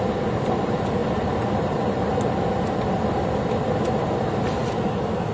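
Mi-8-type military helicopter sitting on the ground with its engines running and main rotor turning: a steady, unchanging noise.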